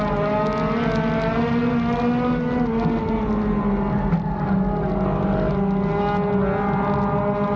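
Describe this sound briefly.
Race car engine running hard, heard from inside its own cockpit. The note holds fairly steady, with its pitch easing up and down slightly as the throttle changes.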